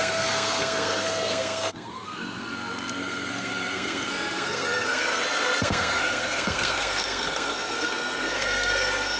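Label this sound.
vacuum cleaner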